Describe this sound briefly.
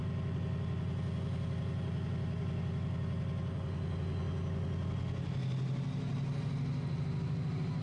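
Class 68 diesel-electric locomotive's Caterpillar V16 engine running with a steady low drone.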